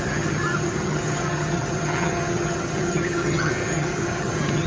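Steady distant buzzing drone from a small UAV's engine circling overhead, holding one even pitch. A few faint short chirps come through it.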